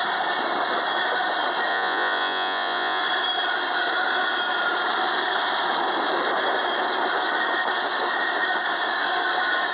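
Freight cars of a passing train rolling by at trackside: steady wheel-on-rail rumble and rattle from covered hopper cars and then tank cars.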